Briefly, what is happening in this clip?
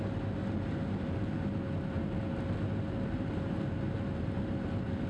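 Boeing 737-800's CFM56-7B turbofan engines heard from inside the cabin: a steady whine at low thrust.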